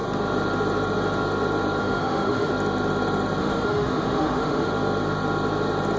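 Industrial sewing machine running steadily, stitching stretch binding onto the sleeve of a knit T-shirt, with a short rustling noise near the start.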